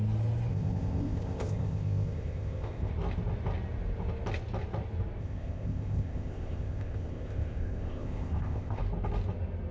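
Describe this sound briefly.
BMW 335i's N55 turbocharged inline-six with a loud aftermarket exhaust, heard from inside the cabin while driving.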